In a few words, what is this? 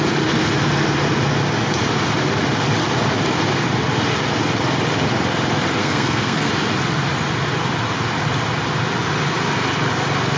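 ambient noise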